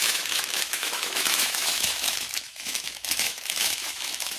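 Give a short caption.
Small clear plastic bags of diamond painting drills crinkling and crackling as they are picked up and handled, a busy run of sharp little crackles.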